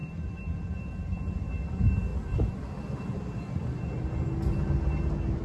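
Low rumble of road traffic moving over a railroad level crossing, swelling about two seconds in. A faint steady high tone cuts off near the end.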